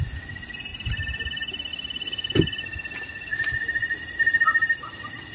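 Night insects, crickets among them, chirping and trilling in several overlapping pulsed calls at different pitches. A few soft low thumps near the start and a sharper knock about halfway through.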